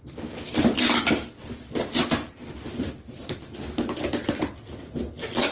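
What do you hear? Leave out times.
Cardboard box and packing paper rustling and crinkling as the contents are handled and pulled out, in irregular crackles.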